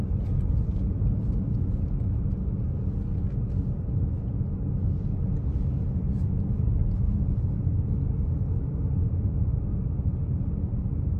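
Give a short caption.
Car road noise heard from inside the cabin while driving: a steady low rumble of tyres and engine.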